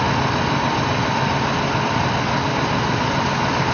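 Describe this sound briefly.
Truck-mounted Schwing concrete pump's diesel engine running steadily while it powers the hydraulics unfolding the boom.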